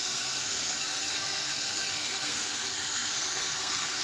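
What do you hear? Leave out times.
A log band sawmill running, with a steady loud hiss and whine from the saw and its machinery as pine logs are fed through on the carriage.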